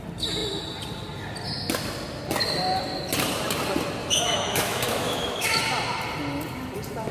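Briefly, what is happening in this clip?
Badminton rackets striking shuttlecocks in rallies, sharp pops at irregular intervals throughout, with players' voices and calls in between.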